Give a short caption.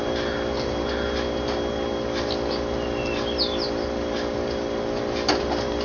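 Small songbirds giving a few short, high chip calls.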